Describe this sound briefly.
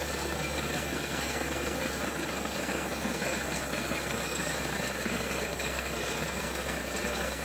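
Truck-mounted borewell drilling rig running steadily during ODEX drilling.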